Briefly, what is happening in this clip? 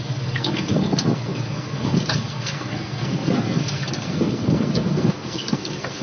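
Water sloshing and trickling in a tub holding live-caught fish, over a steady low hum, with a few sharp knocks now and then.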